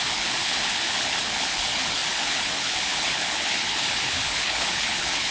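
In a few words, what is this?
waterfall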